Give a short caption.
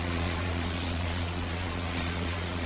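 Chopped chicken, garlic and onion frying in a nonstick pan, a steady sizzle as a wooden spoon stirs them, over a steady low hum.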